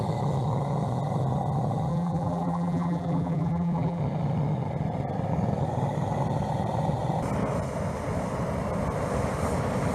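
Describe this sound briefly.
Little Dragon high-velocity diesel burner firing into a small foundry: a loud, steady rushing noise over a low hum. The sound shifts abruptly a few times as the shot changes.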